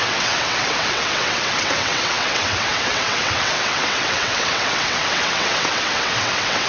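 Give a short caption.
Steady even hiss of forest ambience, with a few faint soft clicks scattered through it.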